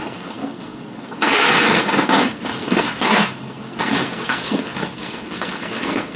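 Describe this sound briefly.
Plastic packaging rustling and crinkling as a big bag of BBs is handled out of the shipping box.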